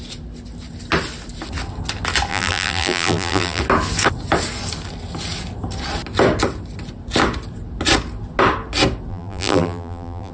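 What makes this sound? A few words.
knife chopping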